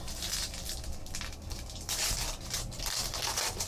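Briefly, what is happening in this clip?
Foil trading-card pack being torn open and its wrapper crinkled by hand.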